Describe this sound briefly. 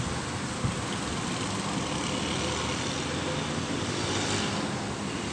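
Steady outdoor background drone of distant motor traffic, a low engine hum over an even wash of noise.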